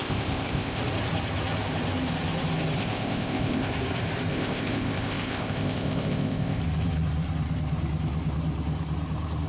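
1969 Chevrolet Camaro SS's V8 running at low speed with a steady exhaust note as the car rolls slowly past and away; the higher part of the sound dims over the last few seconds.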